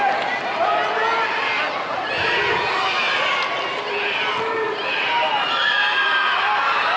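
Arena crowd hushed for a free throw: a low murmur of many scattered voices, with no single voice standing out.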